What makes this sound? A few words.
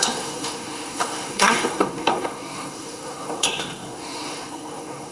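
metal tool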